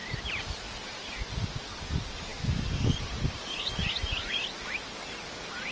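Outdoor ambience of small birds chirping in short, quick notes, with a little flurry of chirps about four seconds in. Under it run low, irregular thumps and rumbling.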